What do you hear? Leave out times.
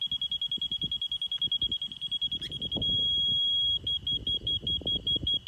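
Laser level receiver on a leveling rod beeping at one high pitch: rapid beeps, meaning the receiver sits above the laser beam.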